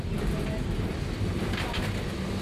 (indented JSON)
{
  "title": "Lisbon, Electrico - sound drive",
  "date": "2010-07-03 12:00:00",
  "description": "ambience in tram electrico nr.28 while driving through the city. binaural, use headphones",
  "latitude": "38.71",
  "longitude": "-9.13",
  "altitude": "69",
  "timezone": "Europe/Lisbon"
}